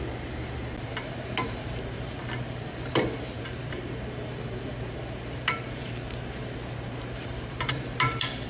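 Steel open-end wrench clicking and clinking against the heat exchanger's tube fittings as they are tightened: single sharp metallic clicks about 1.5, 3 and 5.5 s in, then a quick run of three near the end, the last the loudest, over a steady low hum.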